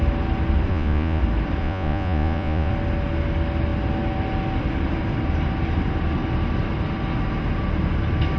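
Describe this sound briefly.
Steady hum and low rumble of an FS E.656 'Caimano' electric locomotive and the depot turntable turning it slowly, with faint thin whines coming and going over it.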